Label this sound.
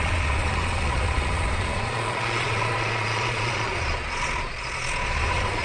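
backhoe loader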